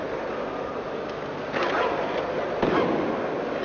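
Arena crowd murmur with sudden sharp sounds from the movements of a karate team performing a kata in unison: a burst just under two seconds in and a louder crack just before three seconds in.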